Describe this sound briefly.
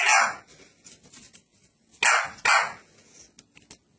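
Blue Indian ringneck parakeet giving short, loud, harsh calls in quick clusters.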